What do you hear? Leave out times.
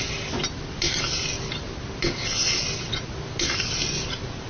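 Straight razor honed on a water-wetted natural stone under the weight of the blade only: a soft hiss of the edge gliding over the stone.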